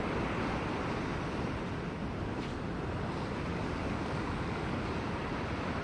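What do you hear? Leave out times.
Rough surf breaking and washing up a sandy beach in a steady roar of water, with wind rumbling on the microphone.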